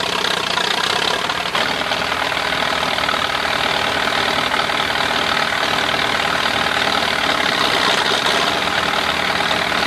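The three Farmall engines of a custom triple-engine tractor idling steadily together, running evenly and sounding well tuned.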